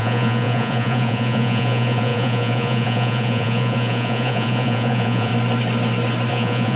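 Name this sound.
metal lathe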